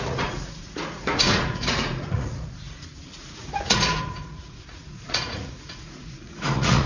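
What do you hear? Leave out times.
Young pigs playing and rooting in fresh sawdust in their pen.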